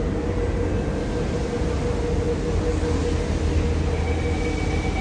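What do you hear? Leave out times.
SMRT C151A metro train standing at a station platform with its doors open, its onboard equipment giving a steady hum.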